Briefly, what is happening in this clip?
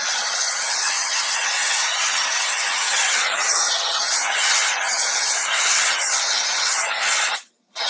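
Aerosol can of shaving foam spraying in a steady hiss as foam is dispensed.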